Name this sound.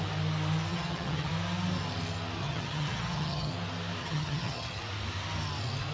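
angle grinder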